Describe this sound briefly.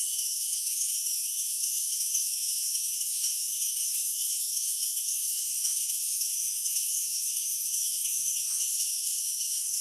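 Steady, high-pitched buzzing of an insect chorus in the forest, unbroken throughout.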